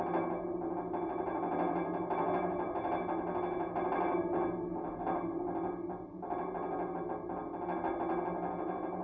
Autobahn bridge, Köln, Deutschland - railing vibrations
Rodenkirchner Autobahnbrücke / highway bridge, vibration in railing
(Sony PCM D50, DIY contact mics)